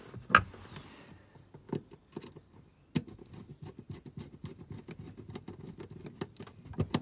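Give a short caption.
Hand work on a mains electrical socket: small clicks and knocks as the wiring and tools are handled.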